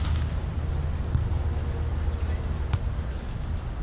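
Volleyball struck by players' hands and arms during a beach volleyball rally: three sharp hits about a second and a half apart, the middle one the loudest, over a steady low rumble.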